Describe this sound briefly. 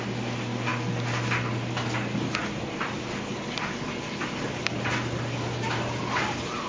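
Puppies' claws clicking and pattering on a hard tiled floor as they scamper about.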